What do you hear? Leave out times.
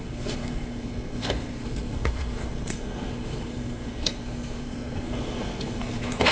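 LEGO Technic plastic parts clicking as a gear and bushing are fitted onto an axle by hand: scattered light clicks, about seven.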